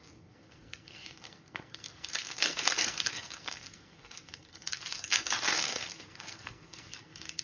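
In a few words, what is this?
card pack wrapper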